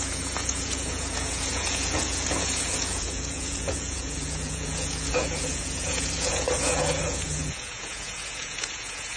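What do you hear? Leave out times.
Sliced onions, ginger and garlic sizzling steadily in a stainless steel pot, stirred with a wooden spoon that knocks against the pot a few times; the frying goes on with chicken thighs browning among the onions.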